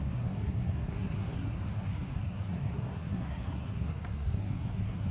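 Steady low rumble of motor-vehicle engine noise.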